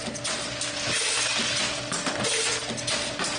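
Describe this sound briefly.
Camdex automated rifle case processor running.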